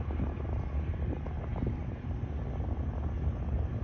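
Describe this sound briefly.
A towboat's diesel engines run steadily under load as it pushes barges. Across the water they come through as a low, steady rumble.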